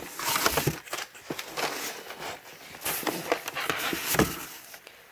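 Hands rummaging among blister-packed Hot Wheels cars in a cardboard box: plastic packaging and cardboard clicking and rustling, with one louder knock about four seconds in.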